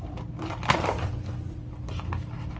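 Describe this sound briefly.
Paper rustling as pages are handled and turned, in several short, irregular bursts, over a faint steady hum.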